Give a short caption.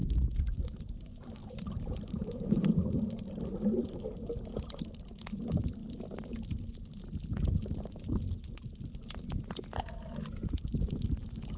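Water sloshing and gurgling against a camera held underwater while snorkeling, heard as a muffled, low rumble that swells and fades, with scattered faint crackling clicks.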